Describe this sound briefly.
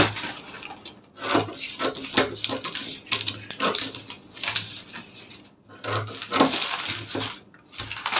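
Scissors cutting through brown pattern paper.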